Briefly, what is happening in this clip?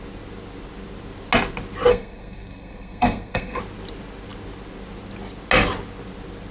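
Plastic spoon knocking and scraping against a multicooker's inner bowl while scooping set homemade yogurt.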